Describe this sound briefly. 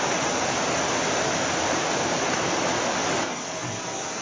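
Whitewater rapids rushing steadily, a loud even roar of churning water.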